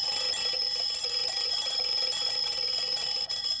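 Mechanical twin-bell alarm clock ringing continuously, its hammer rattling rapidly against the bells, and cutting off just before the end.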